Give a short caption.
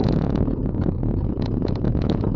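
Rocky Mountain Element 930 mountain bike riding fast down a dirt singletrack, heard through a camera strapped to the bike frame: continuous tyre rumble and frame rattle, with frequent sharp knocks and clatters over bumps.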